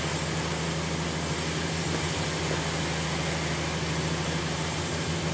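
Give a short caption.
Sawmill machinery running steadily, a constant engine hum with a wash of mechanical noise that neither starts nor stops.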